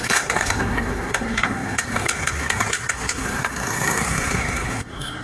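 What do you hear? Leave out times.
Scattered metallic clinks and knocks as a truck propeller shaft and hand tools are handled, over steady road-traffic noise with a few short horn toots.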